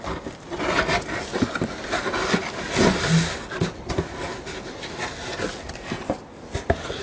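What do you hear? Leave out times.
Bubble-wrap and plastic packaging crinkling and rustling in uneven bursts as bubble-wrapped aluminium panels are handled in a cardboard box.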